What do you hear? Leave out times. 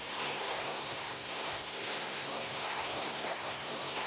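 Compressed air blowing steadily from an air blow gun over freshly vacuum-formed Kydex to cool it: a continuous loud hiss with a steady low hum underneath.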